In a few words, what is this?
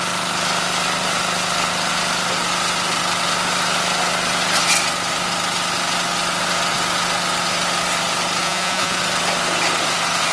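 shredder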